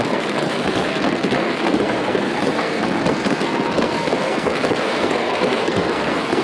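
Fireworks going off: a dense, continuous crackling and popping of bursting sparks, loud throughout.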